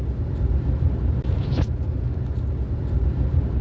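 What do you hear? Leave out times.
Steady low rumble of road and engine noise heard from inside a moving vehicle.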